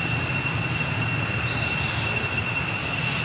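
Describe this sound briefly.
Steady background noise: a low rumble under two steady high-pitched tones, with a few faint short chirps and scattered small clicks.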